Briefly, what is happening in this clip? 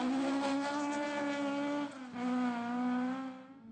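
Ford Escort RS1600 rally car's twin-cam four-cylinder engine revving hard at full throttle, its pitch climbing and dropping with gear changes and lifts, in several passes.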